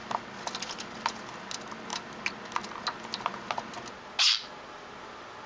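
Wet budgerigar at a mirror on a metal tray: a run of small, irregular clicks and taps, then one short, loud rustling burst about four seconds in.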